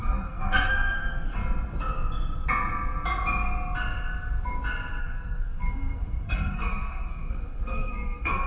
coat rack, ambient, xylophone-like sounds
Tallinn, Estonia, 20 April